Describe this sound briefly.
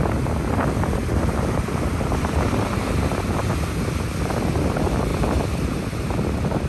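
Ocean surf washing on a beach, heard as a steady rushing noise, with wind buffeting the microphone.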